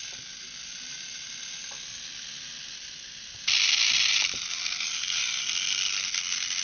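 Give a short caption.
Small battery-powered Trackmaster toy-train motor whirring through its plastic gearbox, running and stopping as engines are tested.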